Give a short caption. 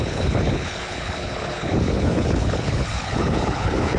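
A vehicle's engine running loud and unevenly, its level rising and falling.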